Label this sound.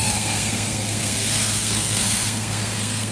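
air hiss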